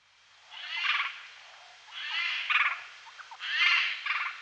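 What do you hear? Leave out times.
Eurasian jay calling repeatedly.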